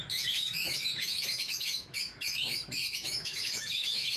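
Lovebirds chirping and chattering, many calls overlapping into a continuous high-pitched chatter.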